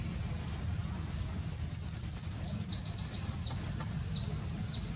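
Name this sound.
bird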